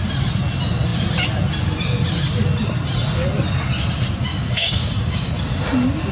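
Young macaques giving two short, sharp squeaks, the second louder, over steady low background noise.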